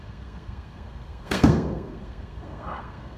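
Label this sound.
golf swing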